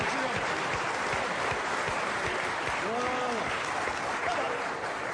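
Studio audience applauding steadily, with a few voices heard over the clapping.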